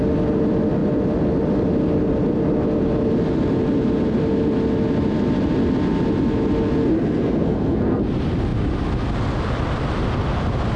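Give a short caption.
Honda sportbike engine running steadily at freeway speed under heavy wind rush.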